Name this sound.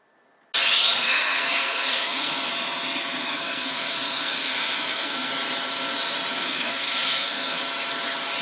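vacuum cleaner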